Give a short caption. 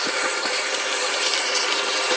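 Vacuum cleaner used to clean out dirt through a crevice tool.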